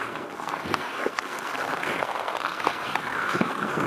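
Pond hockey play on outdoor lake ice: skate blades scraping and carving the ice, with scattered sharp clacks of hockey sticks and puck.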